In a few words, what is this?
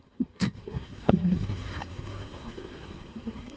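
knock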